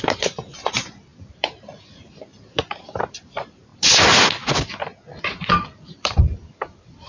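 Handling noise: scattered clicks, taps and rustles from hands moving toys and the camera. A loud rush of rustling lasts just under a second about three and a half seconds in, and a low thump follows a couple of seconds later.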